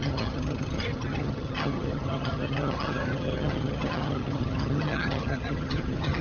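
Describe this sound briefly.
Truck-mounted borewell drilling rig's engine running steadily, with several sharp clanks of drill pipe being handled at the rig.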